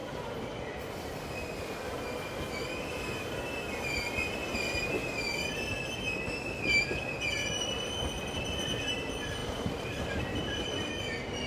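Steel wheels of slow-moving Rovos Rail passenger coaches squealing against the rails on a curve: a high, wavering squeal that drifts in pitch over the rolling noise, briefly louder about six and a half seconds in.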